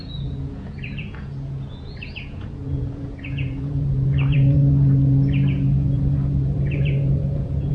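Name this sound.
bird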